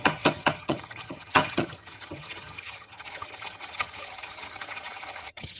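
Thick tomato-and-chilli chutney bubbling and spluttering in a non-stick frying pan as it is stirred with a silicone spatula over high heat: it is being cooked down until thick. Quick pops and clicks come thick and fast for the first two seconds, then settle into a fainter sizzle with occasional pops.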